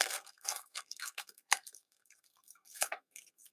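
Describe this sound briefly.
Thin clear plastic bag crinkling and rustling in bursts as it is pulled off a wooden jigsaw puzzle board.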